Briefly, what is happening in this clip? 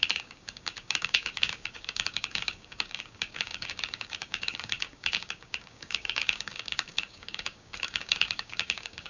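Fast, continuous typing on the GRIN Type-R, a 65% custom mechanical keyboard with MX-style switches: a dense stream of key clacks, with a few short pauses between bursts.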